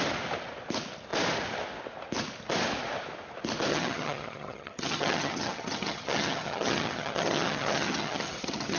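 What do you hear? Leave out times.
Consumer firework batteries firing in quick succession: dense, near-continuous bangs of shots launching and bursting overhead, with crackle.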